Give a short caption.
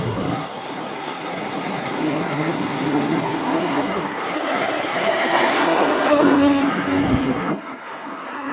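Fendt 5220 E combine harvester running while cutting wheat.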